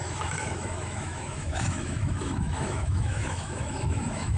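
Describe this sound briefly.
Uneven low rumbling, with a few faint clicks and taps of a thin stick working inside the open end of a bamboo tube.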